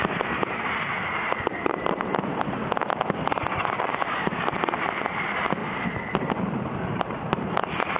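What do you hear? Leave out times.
Fireworks finale: a dense, continuous barrage of aerial shell bursts and crackling, with booms and pops following one another without a break.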